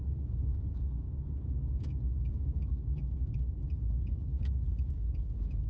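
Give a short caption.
Car driving slowly, heard from inside the cabin: a steady low rumble of engine and road noise, with scattered light clicks.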